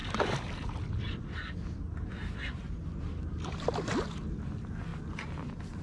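Steady wind buffeting the microphone, with a hooked fish splashing and thrashing at the water's surface about half a second in and again about four seconds in.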